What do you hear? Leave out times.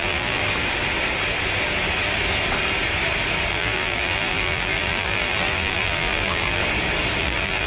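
ShowTime PSE ZX8027 blue colour-flame pyrotechnic burning steadily, its flame giving off an even, unbroken rushing hiss.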